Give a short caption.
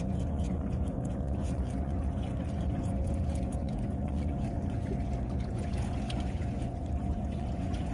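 Boat engine running steadily.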